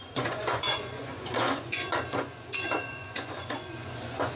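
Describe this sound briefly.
Metal spatula scraping and clinking against a metal kadai as a thick chana dal mixture is stirred continuously. The scrapes come at irregular intervals, and a few give a brief metallic ring.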